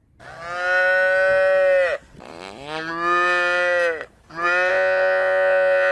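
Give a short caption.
A cow mooing.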